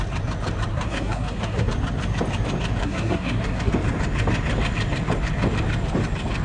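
Passenger train rolling along the platform, its wheels clacking rapidly and evenly over the rail joints over a steady low rumble.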